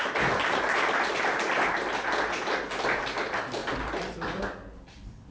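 Audience applauding: a dense patter of many hands clapping that swells at once, then thins out and dies away about four and a half seconds in.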